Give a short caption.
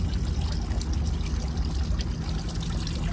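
Steady running water, a continuous pouring and trickling, with a faint low hum underneath.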